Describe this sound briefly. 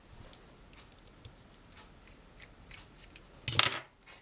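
Fingers handling a small screw and nut against the dryer's metal heater bracket: faint scattered clicks.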